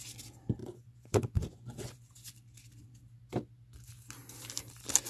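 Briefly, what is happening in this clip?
Cardboard baseball cards handled and fanned by hand, giving scattered clicks and snaps over a faint low hum.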